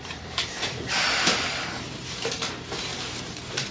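Dishes and cutlery clinking and knocking at a dinner table as a bowl of stew is handled, with a brief scraping noise lasting about a second, starting about a second in.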